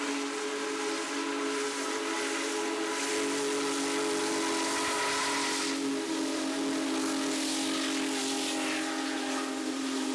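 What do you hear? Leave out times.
Union Pacific 4014 Big Boy steam locomotive's whistle blowing a steady multi-note chord.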